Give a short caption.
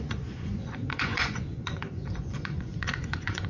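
Irregular small metallic clicks and clinks of a flat spanner and the spindle lock nut and flange on an old Makita angle grinder's gear head, as the spindle is held locked and the nut is loosened and turned off.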